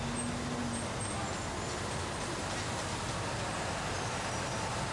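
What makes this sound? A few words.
monorail train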